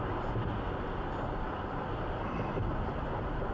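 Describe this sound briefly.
Steady road and engine noise of a car cruising at freeway speed, heard inside the car's cabin.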